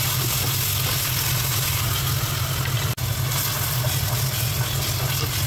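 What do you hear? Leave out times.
Mutton and fenugreek curry sizzling and bubbling in a pan while a spatula stirs it, over a steady low hum.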